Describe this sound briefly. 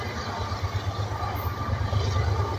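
Low, steady rumble of a diesel-hauled freight train, growing gradually louder.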